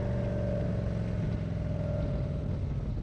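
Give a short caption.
A motor vehicle engine running steadily.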